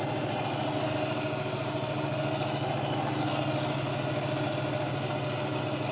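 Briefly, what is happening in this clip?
Gryphon diamond bandsaw running with a steady motor hum, while its diamond blade grinds through the stony skeleton of a Lobophyllia coral.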